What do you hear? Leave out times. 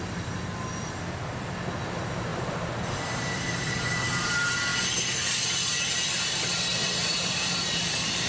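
MARC commuter train's steel-wheeled passenger coaches rolling around a curve.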